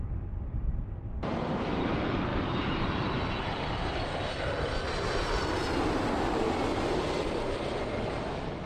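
Delta Boeing 767 twin-jet on final approach: engine whine with high fan tones over a broad rush, starting suddenly about a second in and easing off slightly near the end as the airliner reaches the runway.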